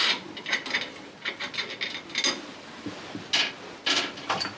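Loose steel screws and a wrench clinking, clicking and scraping against the metal cross slide of a lathe as screws are taken out and swapped, in short irregular knocks, one with a brief metallic ring.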